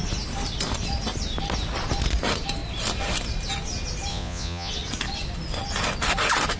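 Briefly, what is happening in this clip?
Small birds chirping in the background. Now and then there is a faint click or scrape of a knife scaling a small fish by hand.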